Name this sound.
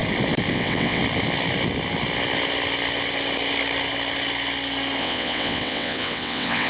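RC helicopter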